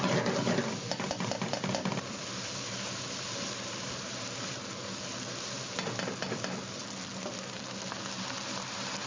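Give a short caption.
Food frying: a continuous sizzling hiss with scattered crackles, over a steady hum.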